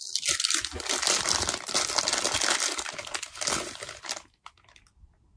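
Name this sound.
plastic bag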